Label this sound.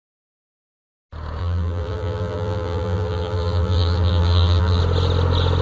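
tractor engine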